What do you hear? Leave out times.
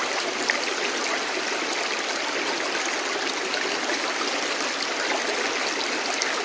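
Stream water flowing steadily, an even rushing sound.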